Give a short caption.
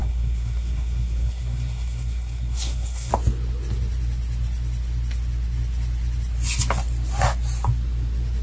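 Light blue coloured pencil scratching softly over paper in small circular strokes, with a few slightly louder scrapes. A steady low electrical hum sits underneath.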